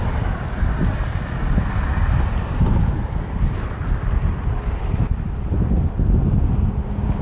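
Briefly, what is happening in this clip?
Steady wind buffeting the microphone of a camera worn by a cyclist riding at speed, heard mostly as a low rumble.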